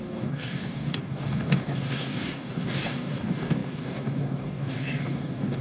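Ford Bronco's engine running steadily under load as it climbs a steep dirt hill, heard from inside the cab. Scattered knocks and rattles come from the truck jolting over the ruts.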